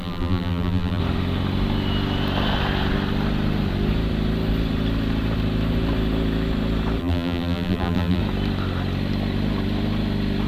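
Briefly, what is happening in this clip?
Suzuki GSX-R 750 (SRAD) sport bike's inline-four engine running at a steady, low engine speed as the bike rolls slowly over a loose gravel road, with a constant hiss of tyre and road noise beneath it.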